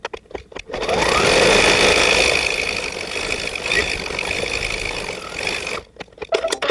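Baby Lock Intuition embroidery machine stitching a running-stitch line, played back at triple speed. It starts with quick bursts of needle strokes, runs continuously for about five seconds after a short rising whine, then returns to rapid bursts of strokes near the end.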